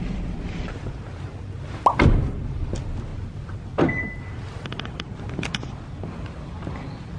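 A car door shuts with a heavy thump, then about two seconds later a click and a short beep as the car is locked at its door handle.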